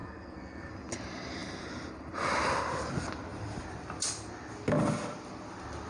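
Handling noises: a rustle of movement a couple of seconds in, a short sharp click, then a thump about five seconds in as a plastic water bottle is set down on a wooden desk.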